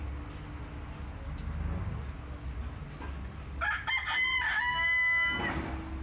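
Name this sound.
rooster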